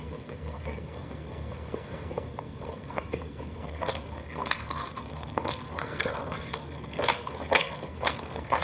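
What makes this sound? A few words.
chewing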